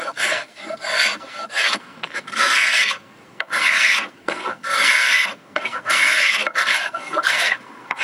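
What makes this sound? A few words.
paint scraper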